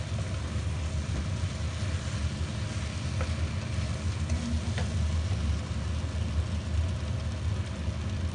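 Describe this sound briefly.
Udon noodles, prawns and peppers sizzling in a hot wok as they are tossed and stirred with a spatula, over a steady low hum.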